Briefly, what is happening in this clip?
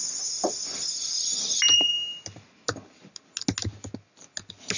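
Scattered clicks and taps from someone working a computer or device.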